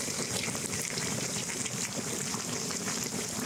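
Hot oil sizzling around a large glutinous-rice-wrapped chicken as it deep-fries, a steady, dense crackle of many small pops.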